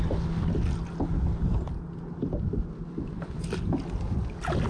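Sounds of landing a hooked largemouth bass from a kayak: scattered knocks, clicks and splashes, with wind on the microphone. A louder burst near the end.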